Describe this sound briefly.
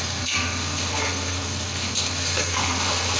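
A metal spatula stirring chicken and tomatoes in a large metal pot. It scrapes and clinks against the pot at irregular moments.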